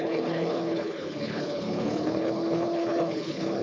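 Ford Mustang's engine held at high revs while the car spins donuts on wheelspin, the rear tyres burning out in smoke. The revs stay high and steady, dipping briefly about three and a half seconds in before climbing again.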